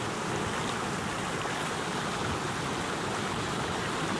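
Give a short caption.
River water rushing steadily over a flooded road ford, spilling over the crossing's edge as white water.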